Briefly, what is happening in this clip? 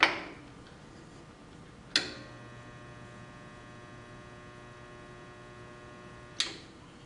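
Resistance spot welder welding stainless steel sheet.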